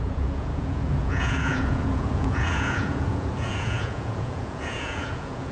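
A bird giving four harsh calls, each about half a second long and about a second apart, over a low steady rumble.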